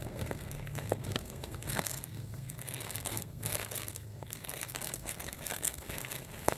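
Lambs and goats feeding on dry grass, the hay rustling, crunching and tearing in irregular bursts as they pull and chew it.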